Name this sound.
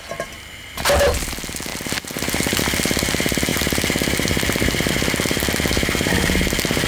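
hand mixer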